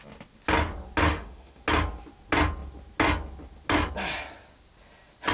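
Transmission mainshaft nut on a 2006 Harley-Davidson Dyna Wide Glide being turned off with a long breaker bar, giving a series of loud, sharp cracks about every half second, each with a short ringing tail, and one more after a pause near the end. The nut is coming off crunchy, not smoothly.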